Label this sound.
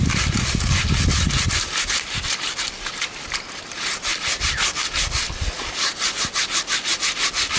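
fish scraping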